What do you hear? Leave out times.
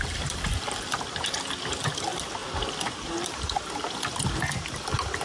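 Hand-cranked Victorio food strainer pressing cooked tomatoes: irregular clicks and ticks from the turning crank and auger, with wet dribbling of sauce through the screen.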